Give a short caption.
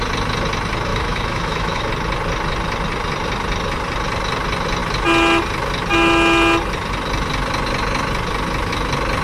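A truck engine running steadily.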